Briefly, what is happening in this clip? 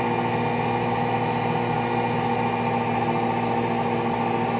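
Front-loading washing machine spinning its empty drum at high speed.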